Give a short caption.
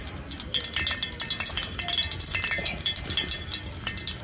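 Tiger prawns frying in a pan, with a utensil clicking and scraping against the pan as they are stirred.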